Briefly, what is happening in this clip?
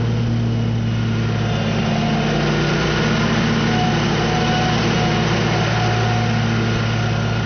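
Commercial zero-turn lawn mower running at working speed while mowing grass: a steady engine drone.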